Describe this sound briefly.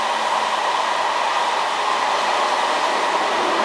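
Steady running noise of a moving electric passenger train, heard from inside its driving cab, with no clear wheel-joint clicks.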